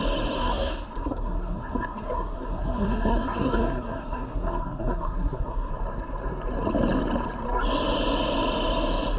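Scuba diver breathing through a regulator underwater: two long hissing breaths, one near the start and one near the end, with softer bubbling of exhaled air in between, over a steady underwater hiss.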